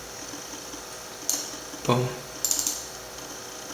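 Light clicks on a laptop's keys and touchpad: a single sharp tap about one and a half seconds in and a brief flurry of ticks near three seconds, over a steady faint electrical hum.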